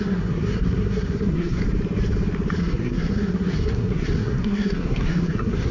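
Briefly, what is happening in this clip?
A small engine running steadily with a fast, even pulse, with faint light ticks over it.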